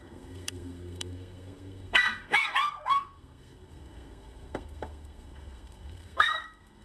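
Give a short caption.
Small dogs, chihuahua-sized, yapping: short high-pitched barks, first a single one.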